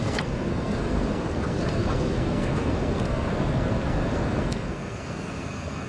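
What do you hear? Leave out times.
Shallow lake water sloshing and splashing around a hand releasing a northern pike, with wind buffeting the microphone.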